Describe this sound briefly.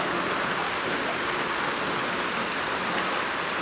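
Steady rush of water in an indoor salmon farming tank: an even, continuous hiss with no distinct splashes standing out.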